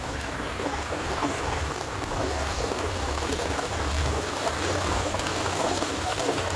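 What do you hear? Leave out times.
Steady rush of flowing river water.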